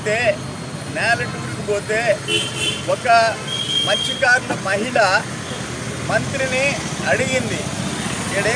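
A man speaking Telugu in a continuous, forceful delivery into close microphones, over a steady low background rumble.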